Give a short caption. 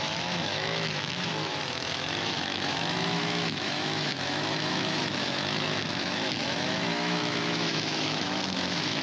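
Gas string trimmer running loud and close, its engine pitch rising and falling again and again as the throttle is worked while cutting through tall, overgrown grass.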